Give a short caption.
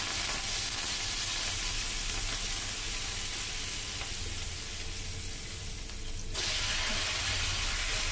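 Marinated Indian mackerel and curry leaves frying in hot coconut oil in a pan.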